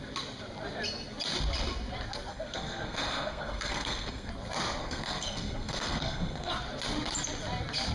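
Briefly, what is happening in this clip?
Badminton rally in a reverberant sports hall: sharp racket hits on the shuttlecock and footfalls on the court floor, over indistinct background voices.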